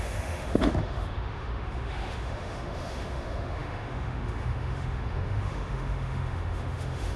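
Steady low outdoor rumble of the kind vehicle traffic makes, with a single knock about a second in.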